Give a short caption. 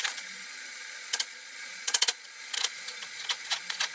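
Electric arc welding on steel.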